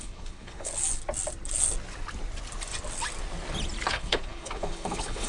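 Small boat at sea: a constant low rumble with a faint steady hum, and scattered knocks and clicks of gear being handled on deck.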